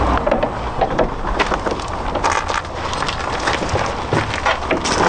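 Footsteps on a gravel path: irregular crunching steps, with light jingling from gear clipped to a belt.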